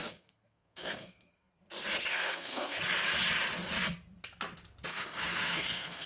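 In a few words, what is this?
gas hiss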